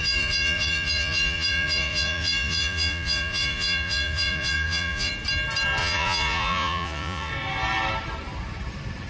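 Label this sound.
crossing bell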